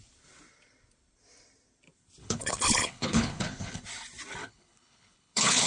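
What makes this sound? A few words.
kitchen chopping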